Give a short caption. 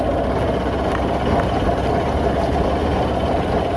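Motorcycle engine running under way on a dirt track.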